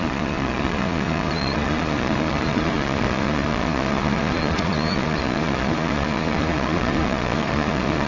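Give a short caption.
A vehicle's engine running under a steady rushing noise.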